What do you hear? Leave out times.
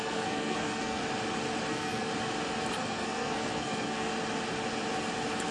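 Steady machine hum with hiss, holding a few constant tones and never changing.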